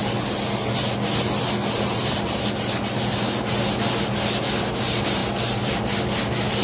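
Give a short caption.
Sponge scrubbing a stainless steel sink basin coated with Ajax powder cleanser, in quick back-and-forth strokes that keep up throughout.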